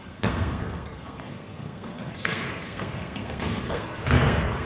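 A basketball bouncing on a hardwood court in a large empty hall, three echoing bounces about two seconds apart, with many short high squeaks of sneakers on the floor around them.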